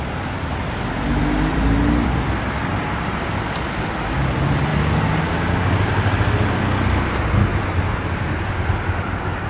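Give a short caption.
Road traffic: small cars passing close by on the road, their engines and tyres swelling as each goes past.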